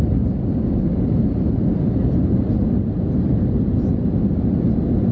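Steady low rumble of an Airbus A319's CFM56 turbofan engines and rushing airflow, heard inside the cabin as the airliner climbs just after takeoff.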